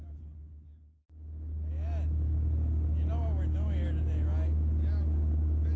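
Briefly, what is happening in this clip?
Party fishing boat running at speed: a loud, steady low engine drone with wind and rushing water.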